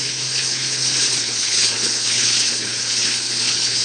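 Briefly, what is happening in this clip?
Wind and water spray rushing past a fast-moving motorboat, with the boat engine's steady low hum underneath.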